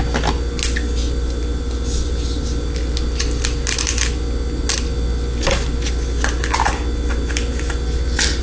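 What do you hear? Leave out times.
Plastic pill bottles and pills handled with gloved hands while refilling a pill organizer: scattered small clicks and rattles as caps are twisted open and pills are sorted.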